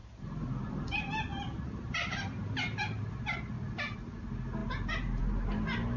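Calico cat giving a quick series of about ten short, high meows, starting about a second in.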